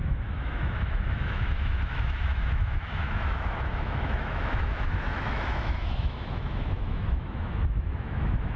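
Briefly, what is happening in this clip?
Steam locomotive hauling a passenger train at a distance: a steady rumble and running noise of the train on the rails.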